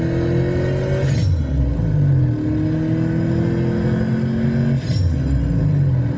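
A road vehicle's engine accelerating, heard from inside the cabin. Its pitch climbs steadily and drops sharply twice, about a second in and again about four and a half seconds in, as the transmission shifts up.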